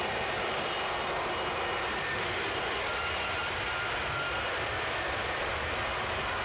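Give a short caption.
Lockheed Martin F-35B in a jet-borne hover, its F135 turbofan and shaft-driven lift fan running loud and steady, with whining tones that drift in pitch, as it descends for a vertical landing.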